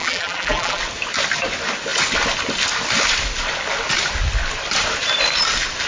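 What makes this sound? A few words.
trowel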